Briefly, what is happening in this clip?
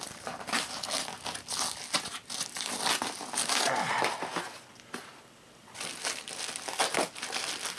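Cardboard shipping box being torn open by hand, with bubble wrap crinkling inside. Irregular ripping and crackling.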